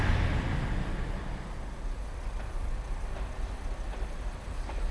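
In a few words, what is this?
train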